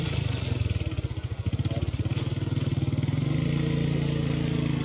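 A motorcycle engine, coming in abruptly and then running steadily with a rapid putter, its pitch rising slightly about three and a half seconds in as it picks up revs.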